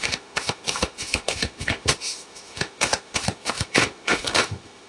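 A tarot deck being shuffled by hand: a quick, irregular run of light card clicks and flicks, which stops a little before the end.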